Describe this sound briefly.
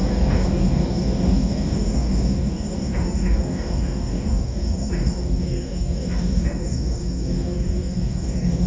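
Low rumble of a freight train with a steady diesel engine drone, slowly fading.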